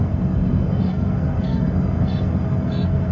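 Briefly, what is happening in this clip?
Kubota crawler rice combine running steadily while it unloads grain through its auger into a bag on a truck.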